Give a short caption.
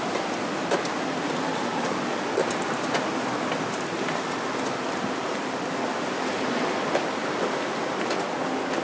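Outdoor street ambience: a steady hiss with scattered sharp clicks and taps at irregular moments.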